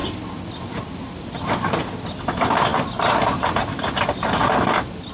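Light clicking and scratchy rattling of small metal parts being handled, in several short bursts between about one and a half and four and a half seconds in.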